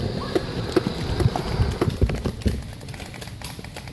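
Irregular light knocks and clicks, several a second, from the camera being handled and moved, with a short faint chirp at the start.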